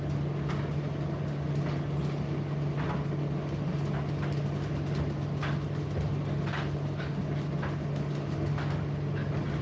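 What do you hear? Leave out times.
Indesit IDC8T3 condenser tumble dryer running: a steady motor hum with scattered light knocks and clicks at irregular moments throughout.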